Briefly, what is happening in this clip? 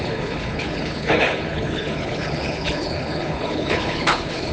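Steady low hum and background noise, with a few sharp metallic clicks from a .30 bore pistol being handled.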